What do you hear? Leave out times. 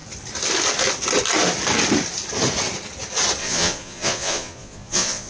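Clear plastic packaging crinkling and rustling in irregular bursts as it is pulled off a wrestling title belt, with a few sharp crackles.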